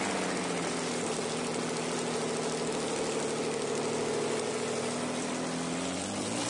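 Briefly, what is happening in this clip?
Rolls-Royce Meteor tank engine, an unsupercharged V12, running on open stub exhausts.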